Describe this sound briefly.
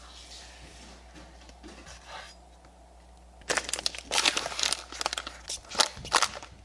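Plastic food containers handled by hand while packing a lunch.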